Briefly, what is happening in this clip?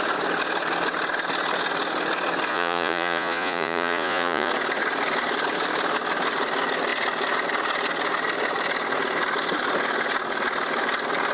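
Sulzer 6LDA28 six-cylinder diesel engine of a BR Class 25 locomotive working hard at full power on a climb, heard from the locomotive's side window as a loud, steady drone with mechanical rattle.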